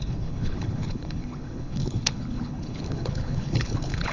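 Hooked channel catfish splashing and thrashing at the water's surface beside a kayak, over a low rumble, with one sharp click about two seconds in.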